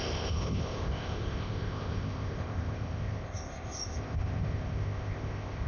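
Street traffic: motor vehicles running and passing with a steady low rumble, a little louder about half a second in.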